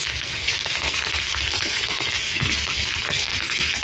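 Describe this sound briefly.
Rain falling: a steady hiss with many small, crisp raindrop ticks close by.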